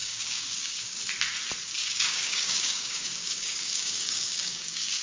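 Steady hiss of water spraying from a garden hose.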